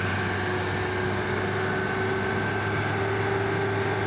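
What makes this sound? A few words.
SUV engine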